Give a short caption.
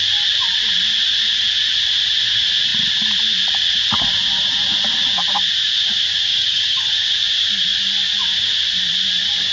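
Steady high-pitched drone of insects in chorus, with faint short chirps now and then.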